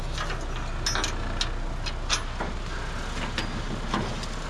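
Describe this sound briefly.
Truck engine running steadily, with scattered clicks and knocks from ratchet straps and their metal buckles being handled against the steel frame of the load.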